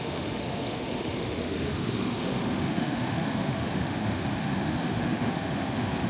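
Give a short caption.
Steady rush of water flowing over the rocks of a shallow creek.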